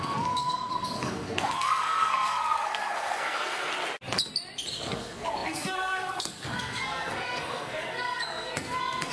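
Live basketball game sound in a large gym: a basketball bouncing on the hardwood floor amid shouting from players and spectators, echoing through the hall. The sound breaks off briefly about three and a half seconds in.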